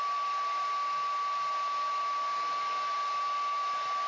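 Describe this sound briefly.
HVLP turbine paint-spray unit running steadily while its gun sprays liquid rubber dip: a constant high whine over a rush of air.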